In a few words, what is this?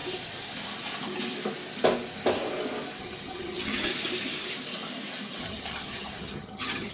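dishes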